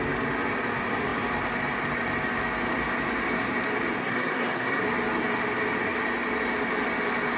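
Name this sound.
lathe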